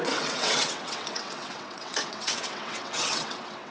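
Foil bubble-insulation liner crinkling and rustling as it is pulled out of a styrofoam shipping box. It comes in a few bursts, with sharp crackles about two seconds in.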